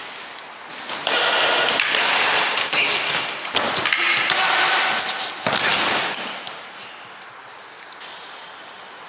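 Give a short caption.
Martial arts practice on a mat.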